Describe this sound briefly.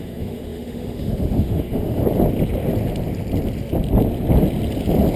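Wind buffeting the microphone aboard a sportfishing boat at sea, coming in uneven gusts.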